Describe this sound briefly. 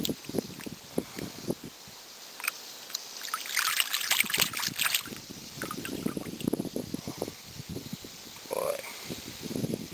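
A hand swishing a stone arrowhead in shallow river water to rinse it.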